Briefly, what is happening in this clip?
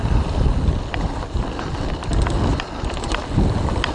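Mountain bike riding down dirt singletrack: tyre rumble and wind on the microphone, with frequent sharp clicks and knocks as the bike rattles over bumps.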